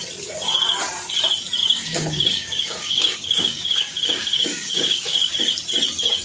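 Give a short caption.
Chicken pieces deep-frying in a wok of hot oil over a wood fire, sizzling.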